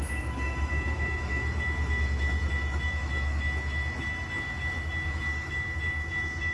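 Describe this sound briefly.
Metra bilevel commuter cars rolling away along the track, with a steady high-pitched whine throughout.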